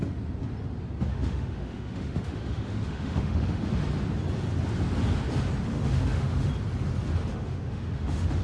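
BNSF double-stack intermodal freight train rolling past, a steady rumble of steel wheels on the rails with some clatter from the well cars.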